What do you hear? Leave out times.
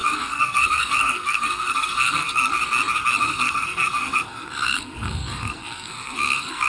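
A chorus of frogs and toads calling after rain.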